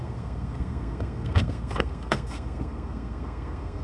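Steady low hum of the Jayco Seismic 4113 toy hauler's rooftop air conditioners running, with a few light knocks or taps about one and a half to two and a half seconds in.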